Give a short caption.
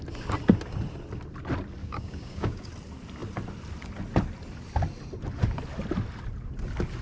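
Small waves slapping irregularly against the hull of a bass boat rocking on choppy water, over a steady low hum and wind on the microphone.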